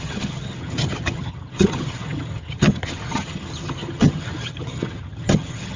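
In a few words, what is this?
digging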